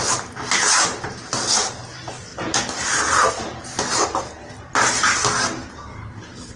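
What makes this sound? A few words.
spatula stirring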